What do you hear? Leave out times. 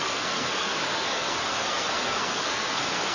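Two-tier waterfall, about 30 m high, pouring into its plunge pool: a steady, loud rush of falling water.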